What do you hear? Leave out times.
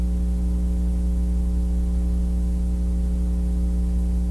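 Steady low electrical mains hum with a few fainter higher hum tones above it and faint hiss; nothing else is heard.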